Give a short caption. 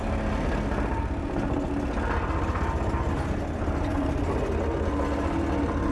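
Engine of a 1998 Ingersoll-Rand SD70D single smooth-drum vibratory roller running as it drives across a dirt yard.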